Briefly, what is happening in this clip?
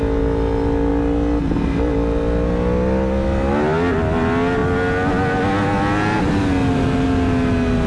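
2018 Yamaha R1's crossplane inline-four engine running under way.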